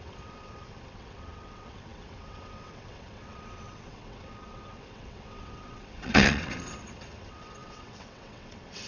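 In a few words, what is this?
reversing alarm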